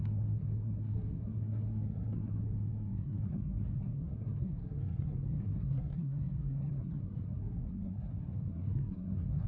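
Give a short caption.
Inside the cab of a 2011 Toyota Tundra pickup driving slowly over a rough forest road: a steady low engine and road drone whose pitch steps up and down a few times. A handful of sharp knocks and rattles from bumps in the road are scattered through it.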